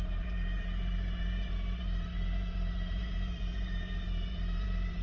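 Electric patio awning motor on a motorhome whining steadily as it retracts the awning, over the constant low hum of the coach's onboard generator.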